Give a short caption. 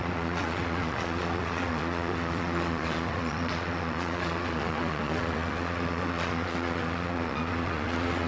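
A track-laying train's engine running with a steady low drone, with scattered metallic clicks and knocks over it.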